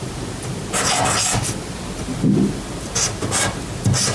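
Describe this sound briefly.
Felt-tip marker writing numerals on a sheet of paper.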